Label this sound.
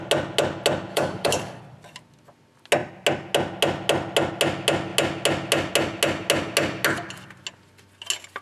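hammer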